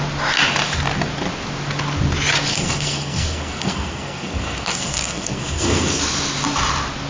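Pages of a hardcover picture book being turned and the book being closed and turned over: soft paper rustles with a few light taps, and a longer rustle about six seconds in.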